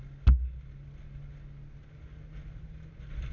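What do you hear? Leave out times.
Muffler-deleted flat-four of a stock 2002 Subaru Impreza Outback Sport heard from inside the cabin, its pitch rising and falling again and again as it is driven hard on dirt.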